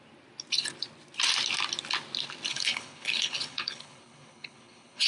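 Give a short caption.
Biting into and chewing a Popeyes fried chicken sandwich, crunching in irregular bursts.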